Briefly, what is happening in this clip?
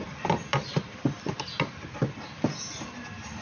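A thin metal rod prodding and scraping inside a washing machine's clogged PVC drain pipe, making irregular clicks and taps.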